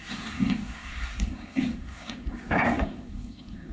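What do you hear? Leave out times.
Dry chunks of fuel scraping, crunching and knocking as they are handled and laid on a small wood fire in a metal brazier.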